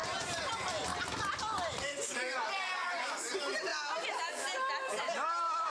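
Several people talking over one another and laughing in excited chatter, with one long held high-pitched voice starting near the end.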